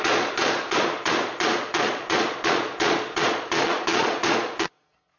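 Hammer blows on the sheet-metal fender of an Allis-Chalmers 310 tractor, backed by a hand-held dolly, knocking out a dent. Even, rapid strikes at about three a second, each ringing briefly, stopping abruptly about four and a half seconds in.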